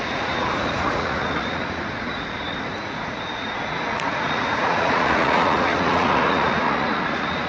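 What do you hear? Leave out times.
Road traffic passing.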